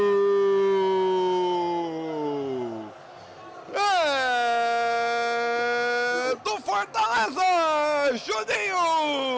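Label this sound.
commentator's voice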